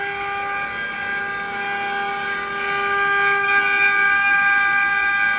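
Multi-head CNC wood router running, its row of spindle motors giving a steady high-pitched whine over the hiss of the bits carving wooden spindles on the rotary axes.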